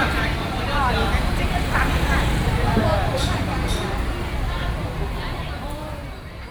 Walking in the market, Inside the market